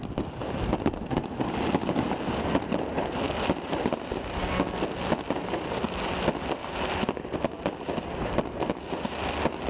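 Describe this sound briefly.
Fireworks display: aerial shells and comets going off in a dense, continuous barrage of bangs and crackle, with no pause.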